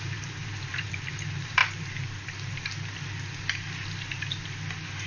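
Breaded potato croquettes frying in hot oil in a pan: a steady sizzle with scattered crackles and pops as they are turned with a metal slotted spoon, and one sharper tick about one and a half seconds in. A steady low hum runs underneath.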